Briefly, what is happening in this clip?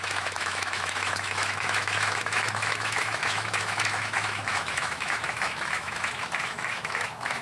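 Audience applauding, many hands clapping at once.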